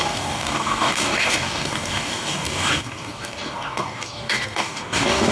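A metal spoon stirring beef chunks in melted butter in a metal pot, clinking against the pot several times, most sharply about three and a half to four and a half seconds in.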